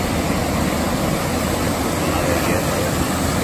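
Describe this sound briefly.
Ocean surf breaking and washing up a sandy beach: a steady rushing noise with a low rumble.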